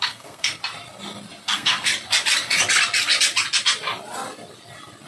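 Budgerigars scratching and pecking on the seed-strewn paper floor of a wire cage: a few quick scratchy clicks, then a dense run of them starting about one and a half seconds in.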